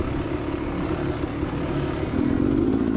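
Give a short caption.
A Beta Xtrainer 300 two-stroke dirt bike with an FMF Gnarly pipe, running at low, steady revs while being ridden on a trail.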